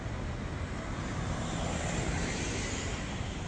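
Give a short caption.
Road traffic.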